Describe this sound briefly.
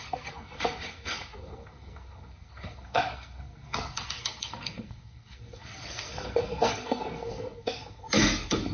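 Socket wrench and hand-tool clicks and clanks while the caliper bracket bolts are fitted and tightened.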